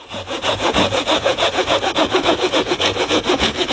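Felco 600 folding pull saw cutting through a thin branch with rapid, even strokes.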